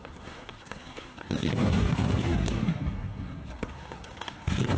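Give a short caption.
Fireworks display.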